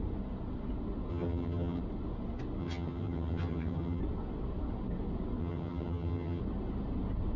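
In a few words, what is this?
car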